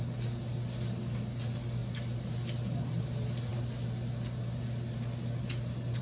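Eating noises of a man eating rice and chicken with his hands: irregular small clicks of chewing and lip smacking, over a steady low hum.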